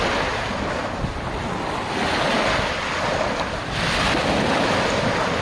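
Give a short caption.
Small waves breaking and washing up a shore of sand and pebbles.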